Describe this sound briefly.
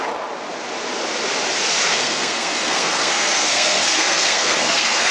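Jet noise from F/A-18C Hornets taking off in turn, their twin turbofan engines at takeoff power: loud and continuous.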